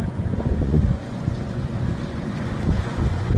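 Wind buffeting the microphone in uneven gusts, over the low, steady rumble of a workboat's engine as the boat motors slowly out of its slip.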